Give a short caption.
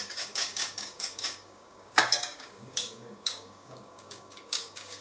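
Metal garlic press working garlic cloves and knocking against a glass bowl: a run of quick clicks and taps.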